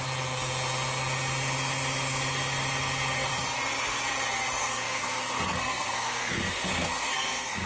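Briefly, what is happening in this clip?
Electric hand mixer running steadily, its beaters working thick cookie dough as flour is added.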